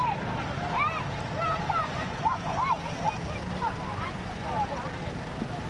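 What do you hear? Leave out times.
Crowd of onlookers chattering, many overlapping voices, over a steady low engine rumble.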